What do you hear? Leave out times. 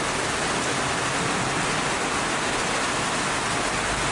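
Steady hiss of rain, even and unchanging throughout, with no aircraft engine standing out.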